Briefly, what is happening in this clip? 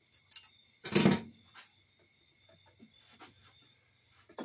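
Metal parts of a 4L60E automatic transmission's low-reverse clutch pack clinking and clattering as they are taken out of the case, in several short clusters of clinks with pauses between and one heavier knock later on.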